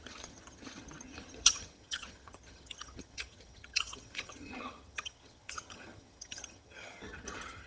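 Clicks and knocks of things being handled, the loudest a sharp knock about one and a half seconds in, played back from a television's speaker.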